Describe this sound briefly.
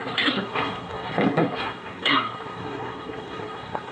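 A metal spoon clanking against a metal cooking pot and its plate lid while stirring boiling meat and vegetables: about seven ringing clinks at uneven intervals over a steady hiss.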